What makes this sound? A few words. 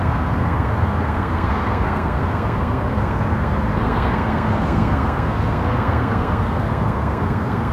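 traffic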